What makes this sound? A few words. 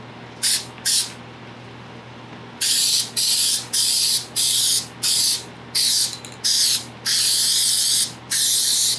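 aerosol spray can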